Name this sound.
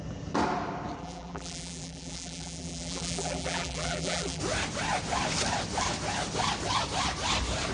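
rag wiping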